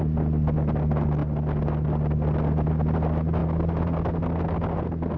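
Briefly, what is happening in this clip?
Exocet open-cockpit car's engine running hard on track, with heavy wind buffeting on the microphone.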